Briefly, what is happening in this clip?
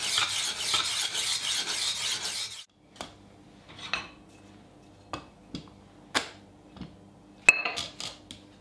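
Steel knife blade stroked rapidly back and forth on a diamond sharpening plate, a continuous gritty rasp, as the edge bevels are reground.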